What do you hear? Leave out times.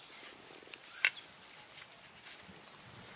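Steady high-pitched drone of insects in swamp grass, with a few sharp clicks and rustles from handling the rod.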